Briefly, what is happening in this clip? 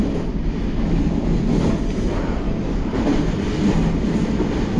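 Meitetsu 9500 series electric train running, heard from aboard: a steady low rumble with repeated knocks of the wheels over rail joints.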